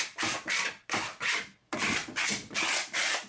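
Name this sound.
paint scraping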